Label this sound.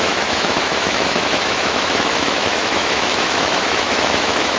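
rain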